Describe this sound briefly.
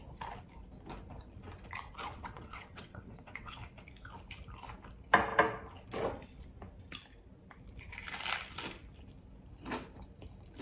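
A person biting and chewing crunchy hard-shell tacos: crackling crunches of the shell mixed with wet chewing.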